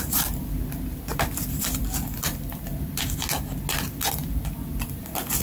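Plastic cards being slid into the card slots of a leather wallet and handled: a string of light, irregular clicks and scrapes, one sharper click about halfway through.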